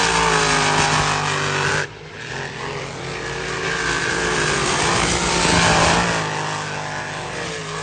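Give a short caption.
Racing powerboat engines running at high revs as the boats pass, the pitch sliding up and down.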